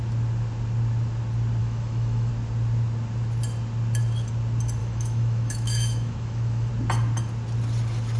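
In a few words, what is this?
fork and bowl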